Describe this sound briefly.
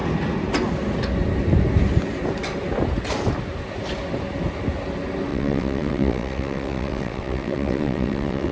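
Diesel coach engine idling with a steady low rumble, and a few short knocks and clicks as suitcases are loaded into its luggage hold.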